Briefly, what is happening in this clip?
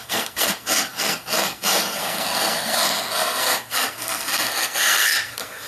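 Utility knife scoring a sheet of Formica laminate along a steel square.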